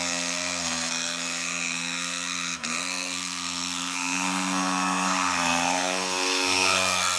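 Small two-stroke engine of a GasGas TXT Boy junior trials motorcycle running at low, fairly steady revs, with a brief dip about three seconds in and a gentle rise in pitch later on as it is ridden.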